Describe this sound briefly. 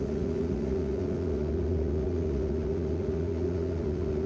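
3-ton pickup truck under way: steady engine and road noise with a low rumble.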